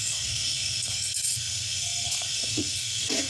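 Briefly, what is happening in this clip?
Water droplets sizzling on a hot non-stick tawa over a gas burner, a steady high hiss broken by a few sharp clinks.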